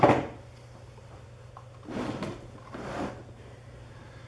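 A sharp metallic clatter, then two short scraping rattles about two and three seconds in, as the X2 mini mill's head is worked along its column. A steady low hum runs underneath.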